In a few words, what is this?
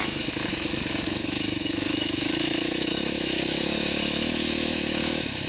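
dirt bike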